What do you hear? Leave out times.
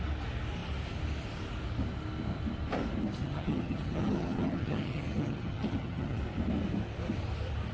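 Kubota L5018 tractor's diesel engine running as the tractor is driven up steel loading ramps onto a truck bed.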